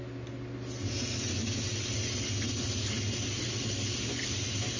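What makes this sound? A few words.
water tap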